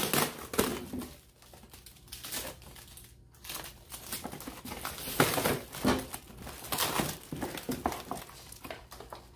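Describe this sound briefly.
Plastic and cardboard packaging crinkling and rustling irregularly as it is handled and pulled apart, with several louder crackles along the way.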